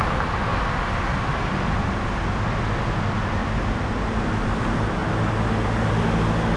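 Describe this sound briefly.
City road traffic: a steady low rumble of motor vehicles.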